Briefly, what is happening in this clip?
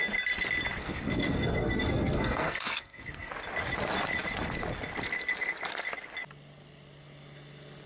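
Mountain bike riding fast down a rough dirt singletrack, heard from a helmet camera: rush of wind and clattering of the bike over the bumps.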